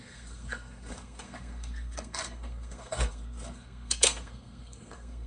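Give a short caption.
Scattered clicks and metal taps from handling an electric kiln's sheet-metal control box and its screws.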